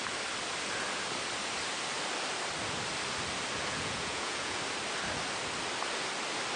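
Steady rushing of a river flowing through the valley below, with a few soft low thumps from footsteps while walking.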